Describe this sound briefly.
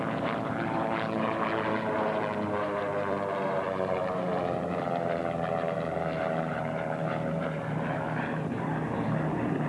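A Cessna Skymaster push-pull twin flies past, its two piston engines and propellers droning, one pulling at the nose and one pushing at the rear.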